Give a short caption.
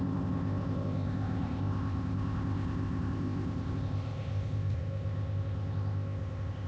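An engine running steadily at a constant speed with a deep, even hum.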